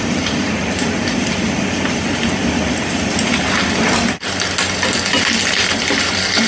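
Breaded prawns deep-frying in a pot of hot oil: a steady, fairly faint sizzle, with more frequent small crackles and pops in the second half.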